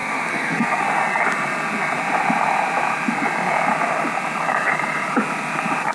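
Heard underwater beneath lake ice: a robotic fishing lure's small motor buzzing steadily for about six seconds, then cutting off near the end. A few faint knocks sound through it.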